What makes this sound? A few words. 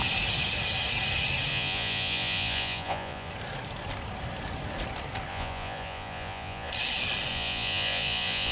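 bicycle freehub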